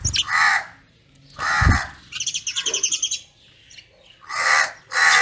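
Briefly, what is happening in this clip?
Common mynas calling: a string of short, harsh, chattering calls, often two or three in quick succession, coming thick and fast.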